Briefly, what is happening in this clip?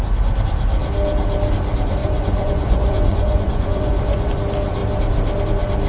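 Coloured pencil rubbing on paper in quick small strokes, blending colour into a drawn leaf.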